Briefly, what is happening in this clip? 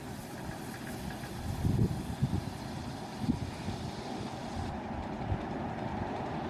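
Miniature ride-on train approaching on an elevated track and coming alongside.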